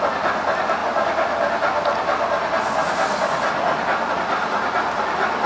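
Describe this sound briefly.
Gauge 1 model freight train hauled by a steam locomotive rolling steadily along the track, its wheels rattling over the rail.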